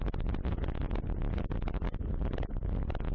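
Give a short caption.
Heavy wind buffeting on a camera microphone while riding a mountain bike: a loud, distorted, steady rumble.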